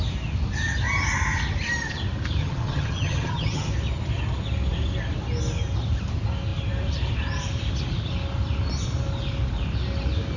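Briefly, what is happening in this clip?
Small birds chirping over and over.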